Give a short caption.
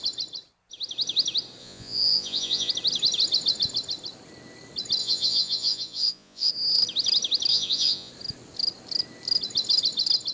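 Garden ambience.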